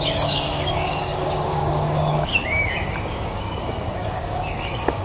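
A wild turkey gobbling in the distance, a rapid rattling call, with songbirds calling over it.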